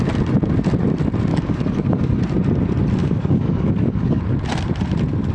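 Wind buffeting the microphone over the steady low drone of a moving vehicle's engine, heard from on board while riding along a dirt road.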